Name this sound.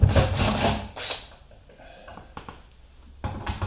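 scraping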